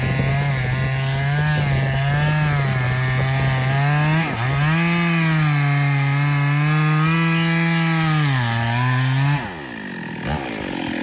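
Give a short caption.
Two-stroke petrol chainsaw at full throttle cutting into the base of a mahogany trunk, its engine note dipping and recovering as the chain bites into the wood.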